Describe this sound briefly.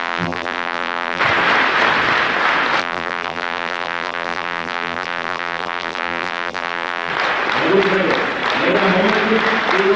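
A large audience applauding in a reverberant theatre hall, many hands clapping at once.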